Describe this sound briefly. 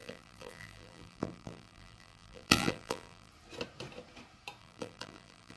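Metal spoon clinking and scraping against aluminium serving trays and plates as rice pilaf is dished out and eaten, in irregular clatters with several louder bursts.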